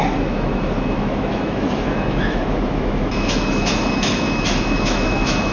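Steady rumbling noise of live seafood tanks, with their pumps and aeration running and water bubbling. A faint steady high tone joins about halfway through, and a quick run of sharp ticks and light splashes follows while prawns are handled in a net over the tank.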